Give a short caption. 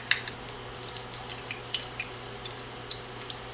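Apple fritter batter deep-frying in cooking oil heated to about 350°F, with irregular crackles and pops.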